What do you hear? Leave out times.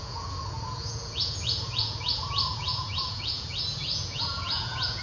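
Birds calling over a steady insect buzz.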